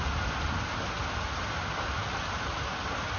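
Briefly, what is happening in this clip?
Steady rain falling with rolling thunder.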